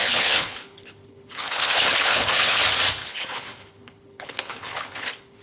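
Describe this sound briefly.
Thin, crisp fried dough sheets (trid for filalia) being crushed and broken up by hand, crackling and crunching in three loud spells with quieter crunching between.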